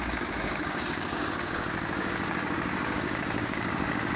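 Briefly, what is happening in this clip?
Donghai single-cylinder horizontal diesel engine running steadily, belt-driving an alternator to power a sound system.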